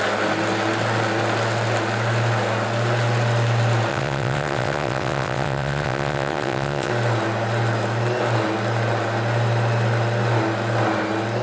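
Powerful OmniBlend countertop blender running at high speed with a steady whir, blending sunflower seeds and walnuts with water into a thick nut milk.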